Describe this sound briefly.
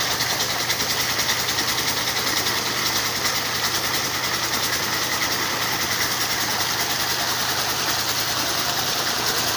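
Tubewell pump engine running steadily, with water gushing from the outlet pipe into the tank.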